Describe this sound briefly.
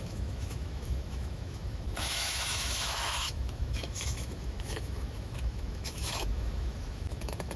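Paper collage pieces (printed cards and die-cut paper stickers) being handled: crackling, sliding and tapping on a journal page in many short sounds.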